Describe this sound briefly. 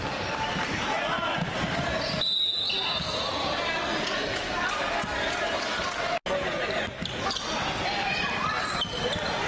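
Echoing gym noise of a youth basketball game: indistinct voices of spectators and players with a basketball dribbling on the hardwood floor.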